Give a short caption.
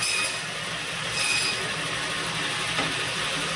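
Biro Model 55 meat band saw running steadily while its blade slices a pork loin into thin chops.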